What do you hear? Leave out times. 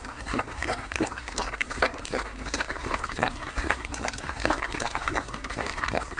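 Dogs lapping liquid from plates, a fast, unbroken run of wet tongue smacks and clicks close to the microphone.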